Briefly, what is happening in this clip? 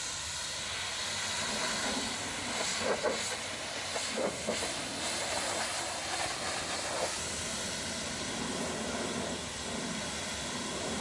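High-pressure washer jet spraying water onto a truck cab.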